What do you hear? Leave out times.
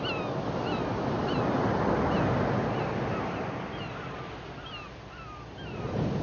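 Sea surf washing in and swelling in waves, with birds calling over it.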